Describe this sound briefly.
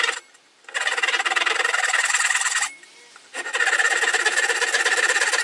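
Hand saw cutting a tenon in a block of wood.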